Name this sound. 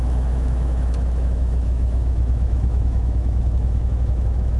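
semi truck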